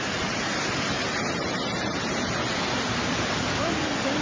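Muddy floodwater of a flash flood rushing and churning in a steady, dense rush of noise.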